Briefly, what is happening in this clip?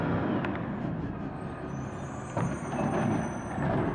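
Autocar ACX garbage truck with a DaDee Scorpion automated side-loader arm. The engine grows louder as the truck pulls up.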